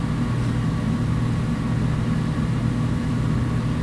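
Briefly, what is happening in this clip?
Steady low hum with a faint hiss, unchanging throughout: background noise of a quiet room.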